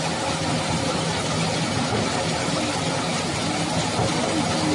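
Automatic fruit-caviar production machine running steadily with a mechanical hum, with a few brief knocks about two seconds apart.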